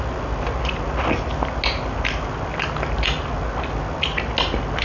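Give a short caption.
Close-up eating sounds of a person gnawing and chewing fried chicken off the bone: scattered sharp clicks and crunches.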